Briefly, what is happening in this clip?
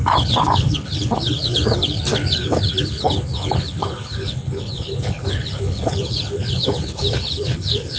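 Chickens.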